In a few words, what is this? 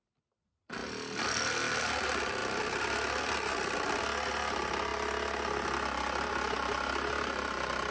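reciprocating saw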